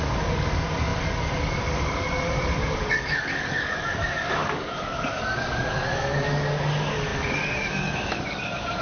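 Electric go-kart's motor whining, its pitch falling and rising several times as the kart slows for corners and speeds up again, over a steady low hum.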